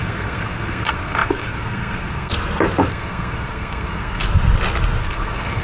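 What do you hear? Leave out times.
Close-up chewing of fried rice, with scattered sharp crunchy clicks.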